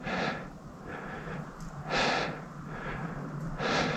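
A man breathing audibly: about five soft breaths close to a second apart.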